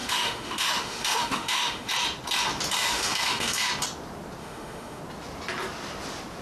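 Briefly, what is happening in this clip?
A hand tool tightening the front mudguard fixings on a motorcycle.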